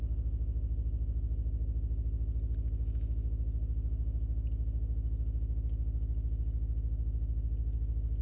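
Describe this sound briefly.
Cold start of a Stage 3 tuned 2020 Subaru WRX STI's turbocharged 2.5-litre flat-four.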